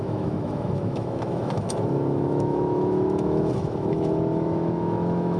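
The MK7 Golf R's turbocharged four-cylinder engine, heard from inside the cabin under hard acceleration on track. Its note rises, dips briefly about three and a half seconds in, then climbs again.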